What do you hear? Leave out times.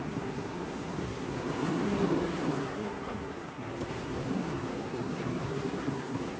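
Small ocean waves breaking and washing onto a sandy beach.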